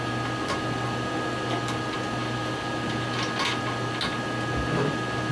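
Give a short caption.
Scattered light clicks and taps of a screwdriver and screws against the metal case of an Astron SS-30M power supply as its cover screws are taken out.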